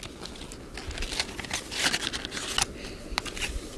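Cardboard Trident Vitality gum box being handled and slid open: light scraping and rustling of the packaging with a few small clicks, busiest about two seconds in.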